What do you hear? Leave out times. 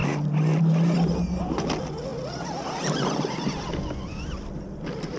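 1/10-scale RC rock crawlers climbing rock: small electric motors and geartrains whining while tyres scrabble and crunch on gravel and stone, with scattered knocks from the chassis on rock.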